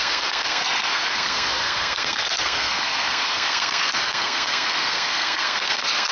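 Knife blade chopping into a small branch, three sharp cracks a second or two apart, over a steady background hiss.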